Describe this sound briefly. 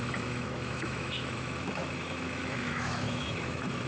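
JCB 3DX backhoe loader's diesel engine running steadily while the backhoe arm digs and swings, the engine note shifting now and then as the hydraulics take load.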